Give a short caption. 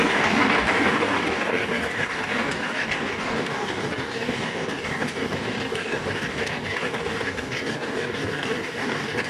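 Metso GP100 cone crusher with a coarse chamber running under load: a dense, continuous rattle and grinding of stone being crushed over a steady machine hum.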